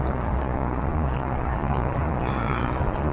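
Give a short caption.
Crickets trilling steadily, a high, rapidly pulsing tone, over an even low background noise.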